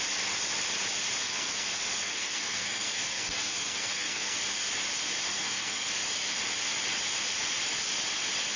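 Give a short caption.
Gasless flux-core wire welding with a Parkside PIFDS 120 A1 inverter welder on 6 mm steel.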